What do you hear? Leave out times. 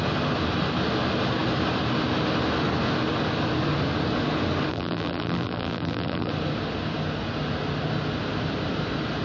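Three-layer co-extrusion blown film line running: a steady machine noise with a low hum underneath.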